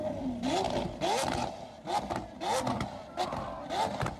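Lamborghini Aventador SV's V12 being blipped over and over, a quick rev about twice a second, with its exhaust popping and crackling after each blip as it spits flame.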